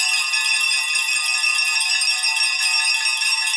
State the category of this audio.
Sound effects > Human sounds and actions